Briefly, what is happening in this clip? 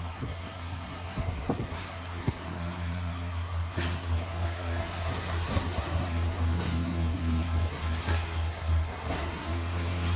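A double Pacer diesel railbus pulling out and passing close by: a steady, low diesel engine drone that grows louder as the units go past, with a few sharp clicks along the way.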